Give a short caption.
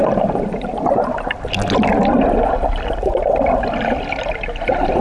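Surf surging over a shallow rocky reef, heard from underwater.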